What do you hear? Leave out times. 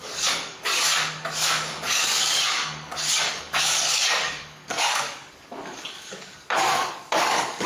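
Broad metal scraper blade scraped over a plastered wall in quick repeated strokes, taking surplus dried sand-and-plaster fill off the surface.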